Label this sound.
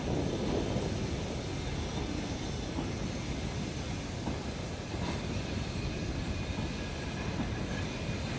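electric train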